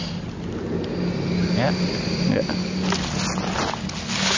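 King cobra hissing: a breathy hiss that builds over the last two seconds, over a steady low hum.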